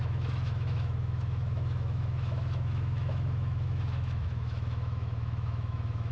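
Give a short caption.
Engine of a Gator utility vehicle running steadily under load as it rides down a rough trail, a constant low drone with scattered knocks and rattles over it.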